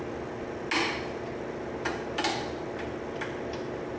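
A handful of sharp metallic clicks and taps, the loudest about a second in, as hands work the gas-line fittings and linkage at a small lawnmower engine's carburetor. A faint steady hum sits underneath; the engine is not running.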